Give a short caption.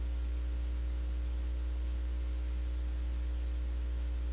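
Steady low electrical hum with a few faint steady tones and a light hiss, unchanging throughout: the recording's background noise, with no speech.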